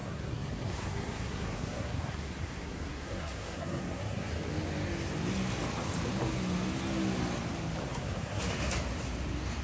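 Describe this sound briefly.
City street traffic.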